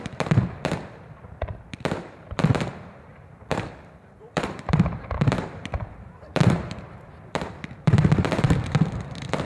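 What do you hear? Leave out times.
Fireworks display.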